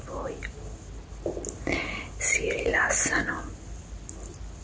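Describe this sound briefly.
A woman whispering softly in short phrases with pauses between them.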